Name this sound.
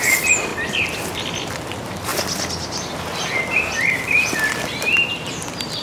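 blackbird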